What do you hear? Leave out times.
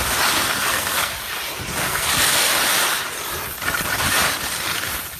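Wind rushing over the microphone and skis hissing and scraping on packed snow during a fast downhill ski run, rising and falling in surges.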